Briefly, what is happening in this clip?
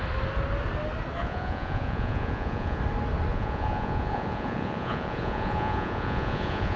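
Airbus A350's Rolls-Royce Trent XWB jet engines spooling up to takeoff thrust over a steady rumble.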